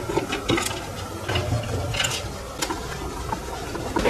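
Long-shaft screwdriver working in the screw holes of a plastic speaker housing: scattered light clicks and taps of the metal tool against the screws and plastic, a few a little louder.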